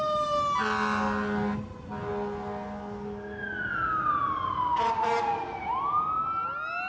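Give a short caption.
Fire engines' air horns and sirens: several long air horn blasts, each a steady chord, alternating with sirens sliding up and down in pitch, with abrupt cuts from one engine to the next.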